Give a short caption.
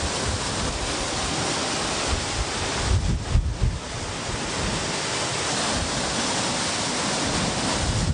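Severe storm wind blowing hard through trees, with gusts buffeting the microphone.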